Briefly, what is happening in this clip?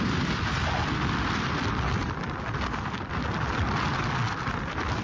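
Wind rushing and gusting over a phone's microphone held outside a moving car, over the car's road noise.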